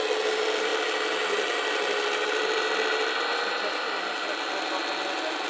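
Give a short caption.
Hydraulic pump of a 1:14.5-scale Wedico CAT 345 D RC excavator whining steadily while the arm digs and swings.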